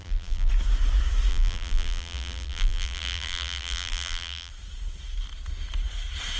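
Wind buffeting the action camera's microphone as a steady low rumble, with the hiss of a snowboard sliding over snow that swells and fades a few times.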